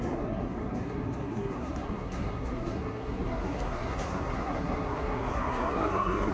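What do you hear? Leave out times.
New York City Subway 1 train of R62A cars at the station.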